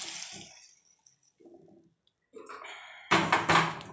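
Liquid poured from a tilted steel pot, trailing off about a second in. From about three seconds in, a few loud clatters of steel cookware being gripped and moved with pot tongs.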